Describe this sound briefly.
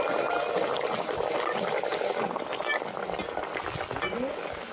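Kachuri deep-frying in hot oil in an aluminium kadai: the oil sizzles and bubbles steadily. A few sharp clicks come from a perforated metal slotted spoon knocking against the pan.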